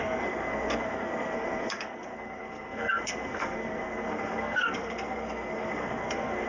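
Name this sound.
truck engine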